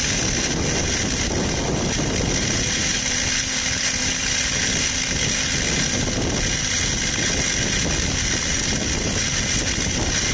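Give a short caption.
Microduct fiber cable blowing machine running: a steady, unbroken machine noise at a constant level.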